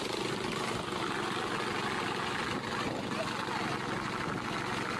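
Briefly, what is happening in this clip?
Small engine of a walk-behind sickle-bar mower running steadily under load as it cuts through tall grass.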